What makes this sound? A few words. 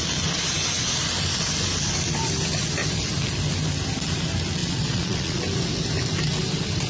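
sizzling steak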